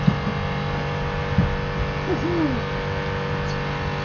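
A steady engine hum made of several even tones, with a couple of faint knocks and a brief faint voice in the background.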